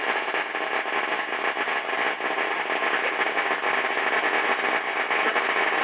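Static hiss from a 1940 Philco 40-180 tube radio's speaker as it is tuned between stations, with a brief rising whistle near the end as the dial nears a signal.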